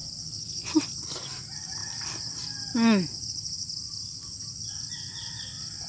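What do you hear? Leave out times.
Steady high-pitched chorus of crickets or similar insects.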